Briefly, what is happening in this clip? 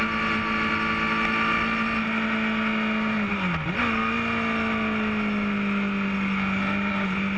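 Sport motorcycle engine running at high revs on a racetrack, with wind rush.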